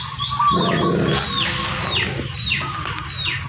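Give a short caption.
Birds calling.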